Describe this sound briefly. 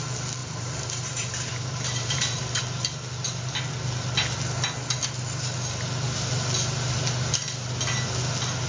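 Lobster sizzling on a hot teppanyaki steel griddle, a steady frying hiss.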